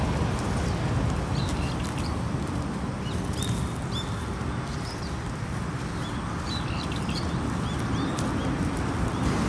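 Small birds chirping in short clusters of quick rising-and-falling chirps, over a steady low rumble.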